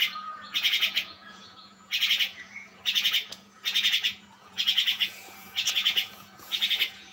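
A young myna calls repeatedly, about once a second. Each call is a short, rasping run of quick pulses.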